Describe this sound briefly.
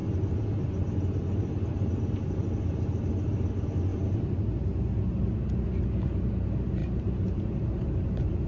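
Caterpillar 320C excavator's six-cylinder diesel engine running steadily under working load, heard from the operator's cab as the hydraulics dig and swing the bucket.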